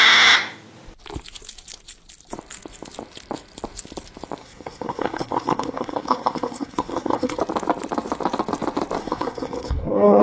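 A porcupine gnawing and chewing a raw sweet potato: quick, irregular crunching and crackling bites. It opens with a short, loud burst of hissing noise, and a loud pitched roar-like call starts just before the end.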